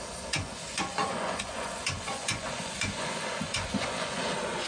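Brazing torch hissing steadily on a copper refrigerant joint at a heat pump compressor while the joint is heated to sweat it off, with about seven sharp metallic clicks and clinks scattered through it.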